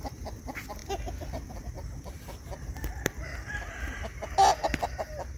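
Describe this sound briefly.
A flock of free-range native country chickens clucking as they forage.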